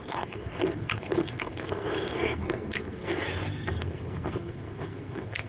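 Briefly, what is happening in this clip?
Close-miked chewing and mouth sounds of a person eating rice and pork by hand, with irregular sharp smacks and clicks.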